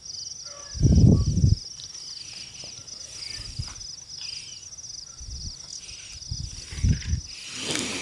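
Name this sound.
cricket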